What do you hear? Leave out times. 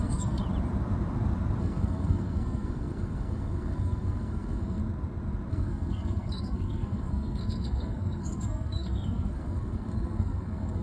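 Steady low rumble of a car driving at speed, tyre and engine noise heard from inside the cabin.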